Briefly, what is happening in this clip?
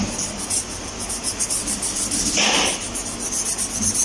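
Colouring on paper.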